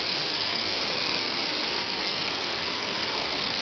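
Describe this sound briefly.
Whitewater of a mountain river in spring snowmelt flood rushing through rapids: a loud, steady rush that sounds like a freight train.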